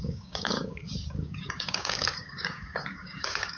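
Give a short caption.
Young tabby cat crunching dry kibble off paving stones: a run of quick, irregular crunches.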